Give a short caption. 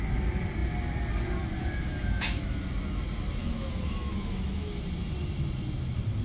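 GT6NU low-floor tram braking to a stop.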